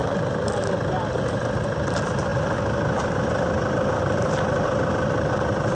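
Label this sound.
car engine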